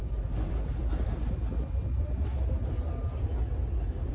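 Tram running along the street, heard from inside the passenger car: a steady low rumble of the car on its rails, growing a little louder in the first second.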